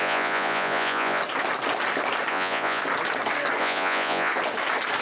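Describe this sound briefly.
A roomful of people applauding, many hands clapping at once without a break.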